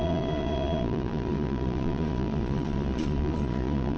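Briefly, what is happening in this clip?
Flexity Outlook streetcar running, heard from inside the car: a steady rumble of wheels and drive.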